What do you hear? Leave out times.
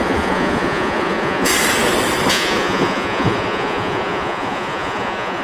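Street trams rolling through a rail junction: a steady rumble of steel wheels on track.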